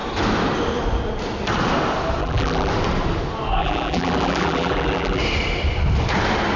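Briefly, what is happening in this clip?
A squash rally: the ball struck by rackets and smacking off the walls of the court in a fast, irregular series of sharp hits with a hall-like echo, mixed with short high squeaks of shoe soles on the wooden floor.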